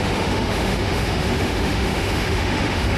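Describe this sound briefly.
Hankyu Kobe Line electric train heard from inside the passenger car, running and slowing into a station.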